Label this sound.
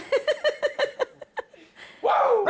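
dog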